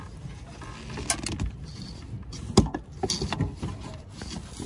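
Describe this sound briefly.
Handling noise of a hand working side cutters in among engine-bay wiring and plastic conduit.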